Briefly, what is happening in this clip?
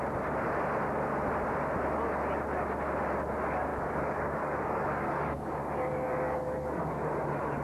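Steady cabin noise inside an airliner's cockpit in flight: a constant rush of airflow with a low engine hum.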